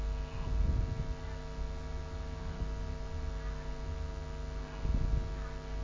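Steady electrical mains hum picked up by the recording, made of several steady tones stacked one above another. It is broken twice by a brief low rumble, about half a second in and again about five seconds in.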